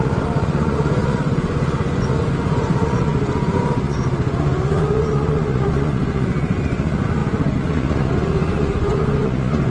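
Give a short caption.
Small engine of a ride-on mini jeep running steadily as it drives along a gravel track, heard from on board.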